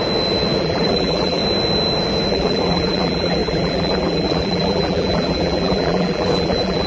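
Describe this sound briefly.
Private jet's turbine engines running steadily on the ground, a constant rumble with a high, unwavering whine.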